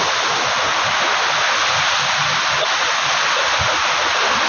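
Steady hiss of small sea waves washing onto a sandy beach.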